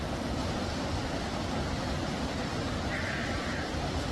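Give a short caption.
Steady rushing noise with no distinct events.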